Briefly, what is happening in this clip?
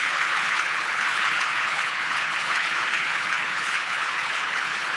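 Audience applauding steadily.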